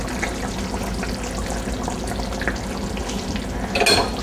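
Chicken in sauce simmering in a stainless steel sauté pan, a steady low sizzle, while sour cream is poured over it. A short clatter, like a bowl or spoon knocking, comes about three and a half seconds in.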